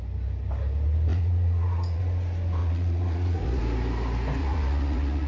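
Steady low mechanical rumble, with a couple of light knocks about a second and two seconds in as a person drops to the wooden floor of an empty trailer.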